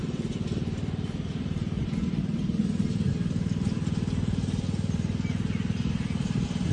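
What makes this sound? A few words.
lawnmower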